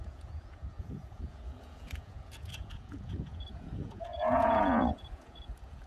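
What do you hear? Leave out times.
Cattle mooing.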